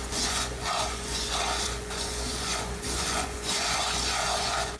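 A spatula stirring dry cassava-flour farofa in a frying pan: repeated scraping strokes, about two a second, the flour rasping against the pan as it toasts in butter.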